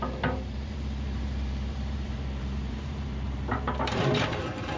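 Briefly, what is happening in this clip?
Kubota mini excavator's diesel engine running steadily while the steel bucket works the ground.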